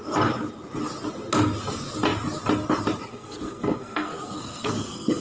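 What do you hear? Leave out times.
A wooden spatula scrapes and knocks against a nonstick pan while thick mango burfi mixture is stirred and folded, in irregular strokes. The mixture has cooked down to the stage where it gathers into a ball and no longer sticks to the pan.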